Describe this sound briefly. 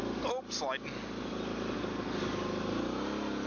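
A vehicle's engine running as it drives through mud, its revs rising and falling.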